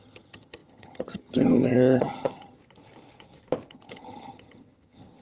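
A screwdriver working the terminal screws of a household wall outlet: small scattered clicks and scrapes of metal, with one sharper click a little before three and a half seconds in. About one and a half seconds in, a man gives a short hum or grunt at one steady pitch, the loudest sound here.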